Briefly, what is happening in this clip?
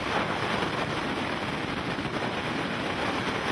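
Hurricane-force wind blowing across the microphone: a loud, steady rush of wind noise, rising in gusts now and then.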